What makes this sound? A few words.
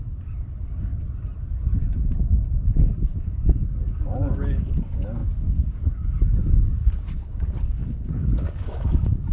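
wind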